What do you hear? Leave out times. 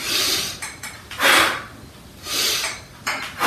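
A man breathing audibly in and out through his mouth while doing slow squats holding a resistance band.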